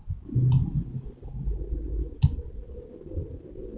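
Two faint computer mouse clicks, about two seconds apart, over a faint low hum.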